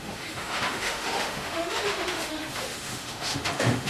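Children's voices mixed with the rustling and knocking of large cardboard and paper stage props being handled.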